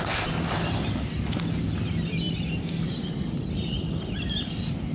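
A fishing rod cast swishes briefly right at the start. Faint bird chirps follow over a low steady hum and outdoor background noise.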